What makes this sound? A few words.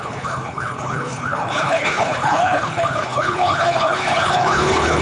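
siren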